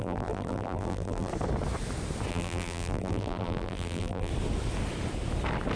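Rough sea surf crashing and washing ashore in a strong wind, with gusts buffeting the microphone.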